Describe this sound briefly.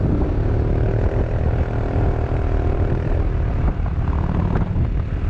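Peugeot Métropolis scooter's 400 cc single-cylinder engine running steadily under way, with wind rushing over the microphone.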